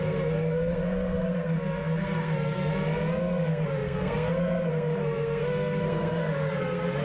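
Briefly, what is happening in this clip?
Electric motors and tri-blade propellers of a 5-inch FPV racing quadcopter (T-motor F40 Pro II motors, Dalprop T5045C props) whining in flight, recorded on board. The pitch rises and falls with the throttle.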